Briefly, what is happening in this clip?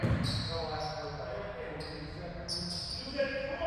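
A basketball being dribbled on a hardwood gym floor, the bounces echoing in the big hall.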